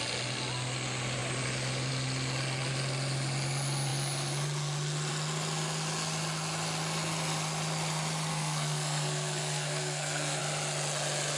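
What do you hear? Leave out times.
International 1066 farm tractor's diesel engine running hard under load while pulling a weight-transfer sled.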